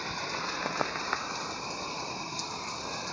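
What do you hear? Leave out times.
Heavy rain falling, a steady even hiss.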